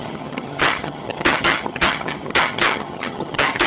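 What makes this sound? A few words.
staple gun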